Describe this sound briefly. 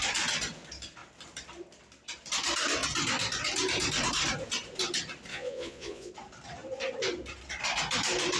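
Domestic pigeons cooing in a small loft, with several loud rushes of wing-flapping as birds flutter up and land.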